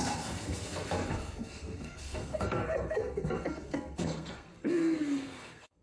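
A person laughing in short broken bursts over a noisy background, then cut off suddenly near the end.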